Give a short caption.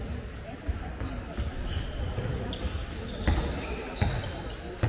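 A handball bouncing on the wooden floor of a sports hall as players dribble and pass, with repeated knocks that ring in the hall.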